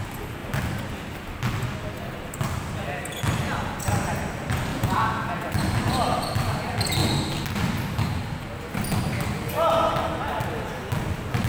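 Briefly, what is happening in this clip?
Basketball game on a hardwood court in a large echoing gym: the ball bouncing and thudding, sneakers giving short high squeaks, and players calling out across the court.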